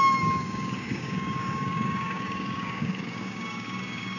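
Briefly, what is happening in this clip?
Electric ducted fan of an E-flite UMX Habu 180 DF RC jet whining in flight.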